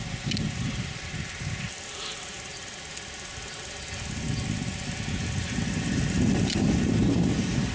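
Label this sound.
wind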